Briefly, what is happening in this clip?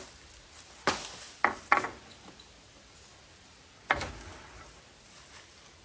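Wooden truss boards knocking against a wooden deck frame as they are lifted into place.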